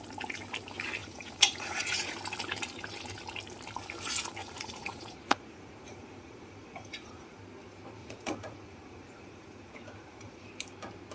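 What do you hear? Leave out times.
Thick curry gravy bubbling in an open pot.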